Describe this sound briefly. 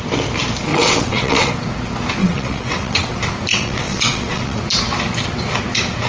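Close-up chewing and mouth sounds of a person eating spaghetti with whelks and green-onion kimchi.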